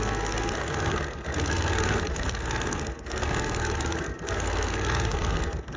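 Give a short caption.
Quilting machine running steadily as it stitches through the quilt's layers, with frequent brief dips in level as the stitching is guided around the appliqué pieces.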